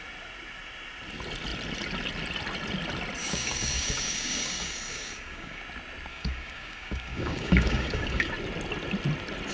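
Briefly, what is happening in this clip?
Scuba diver breathing underwater through a regulator.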